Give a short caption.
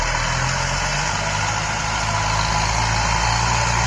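Farm tractor's engine running steadily under load as it pulls a disc plough through dry soil, slowly growing louder as it comes closer.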